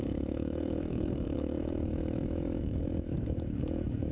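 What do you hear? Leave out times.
Yamaha TT-R125 dirt bike's single-cylinder four-stroke engine running while riding a rough trail, its revs rising and falling with the throttle.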